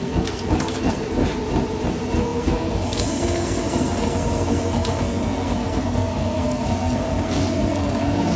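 Handheld gas torch hissing as its flame is played over a freshly thrown clay pot on a potter's wheel, loudest from about two and a half seconds in for two seconds and again near the end. A steady low hum runs underneath, with a few light clicks early on.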